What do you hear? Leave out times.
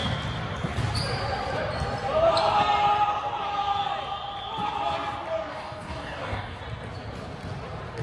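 Indoor volleyball being played.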